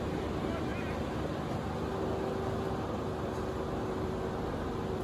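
A heavy vehicle's engine running steadily under load as an overturned box truck is pulled back upright, with onlookers' voices mixed in.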